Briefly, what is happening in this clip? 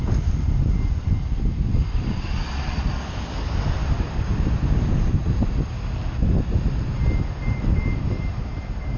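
Wind rumbling on the microphone of a camera on a moving bicycle, with road traffic going by.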